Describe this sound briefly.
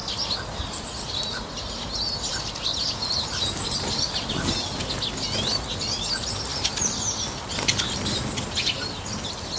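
Eurasian siskins twittering, many quick high chirps over a steady outdoor background.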